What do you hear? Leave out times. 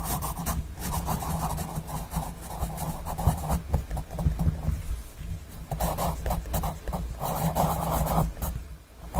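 Pencil scratching on paper in quick back-and-forth colouring strokes, coming in bursts with short pauses.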